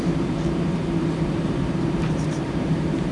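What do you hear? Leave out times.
Steady hum inside an Airbus A320 cabin as it taxis, its engines at idle.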